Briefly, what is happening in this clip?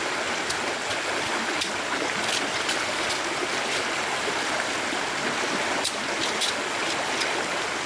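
Steady rushing of a flowing stream, with a few short knocks or clicks scattered through it.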